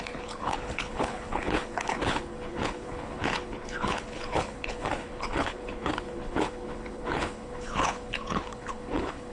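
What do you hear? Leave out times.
Close-miked crunching and chewing of coarse matcha shaved ice: a dense run of sharp, irregular crackles, with a faint steady hum underneath.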